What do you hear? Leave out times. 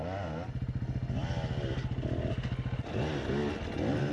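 Enduro dirt bike engines revving hard, their pitch rising and falling repeatedly.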